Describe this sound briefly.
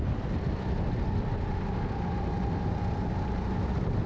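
Honda GX270 single-cylinder four-stroke engine of a SODI RT10 rental kart running under load on track, its pitch slowly rising and falling with the kart's speed through the corners.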